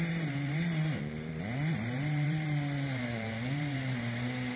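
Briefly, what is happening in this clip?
Chainsaw running in a cut.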